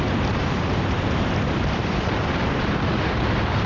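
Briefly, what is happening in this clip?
Motorcycle running steadily at road speed.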